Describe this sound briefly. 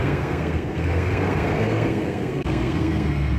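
2003 Ashok Leyland bus's diesel engine running after a cold start from about ten years parked, its speed rising and falling several times.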